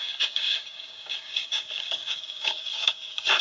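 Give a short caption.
Irregular crackling and clicking over a steady high hiss.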